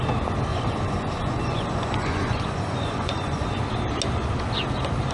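Steady background hiss and low hum with two short sharp clicks about a second apart, the second louder, a little past the middle.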